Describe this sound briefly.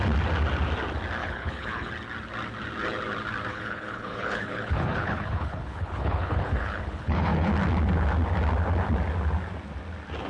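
Heavy rumbling of bombs bursting, dropped by fighter-bombers.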